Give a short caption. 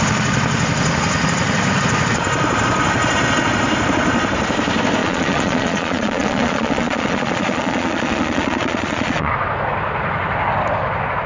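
Military helicopter rotors and turbine engines running. First a CH-47 Chinook close by, with a steady high turbine whine.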